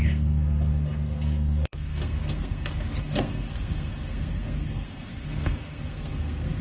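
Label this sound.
ship machinery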